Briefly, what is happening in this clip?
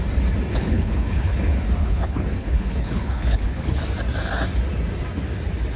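Freight cars of a passing CSX manifest train rolling by on the rails: a steady low rumble with wheel clatter, slowly growing quieter.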